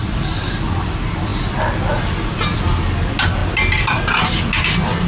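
A quick run of sharp clinks and knocks of kitchenware, starting about three and a half seconds in and lasting about a second and a half, over a low steady hum.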